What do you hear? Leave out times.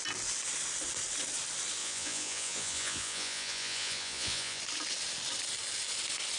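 Shrimp sizzling on a hot cast-iron grill pan, a steady hiss, broken by irregular sharp clicks of metal tongs turning them against the pan.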